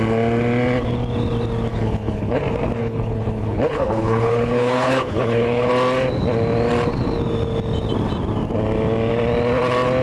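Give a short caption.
Yamaha MT-09's three-cylinder engine ridden through traffic, its revs climbing and dropping again and again as it accelerates and changes gear.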